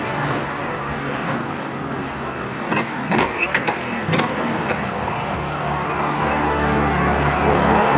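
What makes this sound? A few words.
vehicle engine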